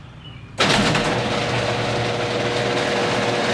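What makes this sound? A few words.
garage door opener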